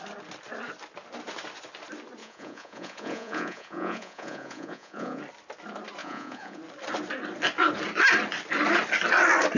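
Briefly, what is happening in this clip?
Four-week-old Welsh Springer Spaniel puppies yelping and whimpering.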